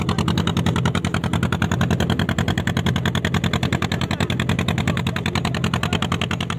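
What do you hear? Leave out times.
Boat engine running steadily under way, a fast, even throb that does not change.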